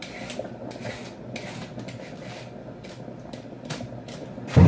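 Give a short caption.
A carrot being peeled by hand.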